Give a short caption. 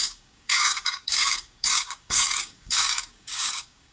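Rough black and crystal opal pieces stirred by hand on a ceramic plate.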